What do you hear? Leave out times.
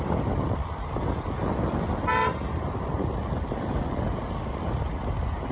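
Steady low rumble of wind and road noise on the microphone while moving.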